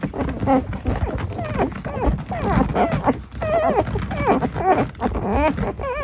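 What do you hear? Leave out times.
Six-day-old Dalmatian puppies nursing from their mother, giving many short, wavering squeaks and whimpers one after another.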